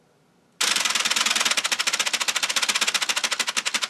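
Wooden gear train and mock six-cylinder engine of a Ugears laser-cut wooden semi-truck model clattering as its wound rubber-band motor unwinds, the pistons moving up and down. The rapid clicking starts about a second in, at over a dozen clicks a second, slowing slightly toward the end.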